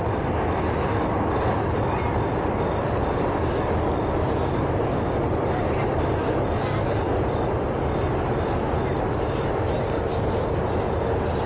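Steady low outdoor background noise, with a high, rapidly pulsing insect trill running through it.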